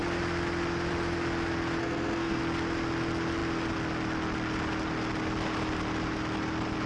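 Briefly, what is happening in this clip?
Twin-turbo V8 race boat engine of over 1600 horsepower running hard and steady close to the onboard microphone, with a heavy rush of wind and water.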